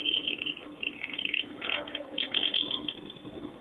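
Reed pen (qalam) nib scratching faintly across paper in a few short strokes as ink lines are drawn.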